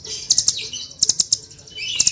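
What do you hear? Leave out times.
Small songbirds giving rapid high chirps, sharp tweets and short twittering sweeps in quick bursts, from a mixed nuthatch and sunbird calling track used to provoke and train cage birds.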